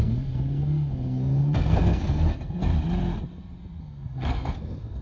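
Mitsubishi Lancer Evolution IX's turbocharged 2.0-litre four-cylinder held at steady high revs on the line, then launching hard and accelerating away with rising pitch, quieter after about three and a half seconds. This is the launch in which its incorrectly mounted rear differential worked loose.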